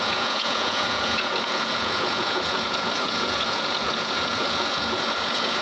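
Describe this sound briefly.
Electric meat grinder running steadily, its auger turning and crushing lemons dropped into the hopper.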